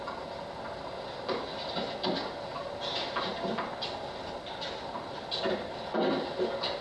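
Scattered knocks of tennis balls being hit and bouncing on a hard court, the loudest about six seconds in, heard through a television's speaker.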